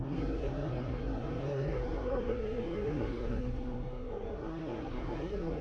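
B-Spec race car's small four-cylinder engine pulling hard at full throttle. A gear change comes right at the start, and then the pitch climbs slowly and steadily as the car gathers speed in a long gear.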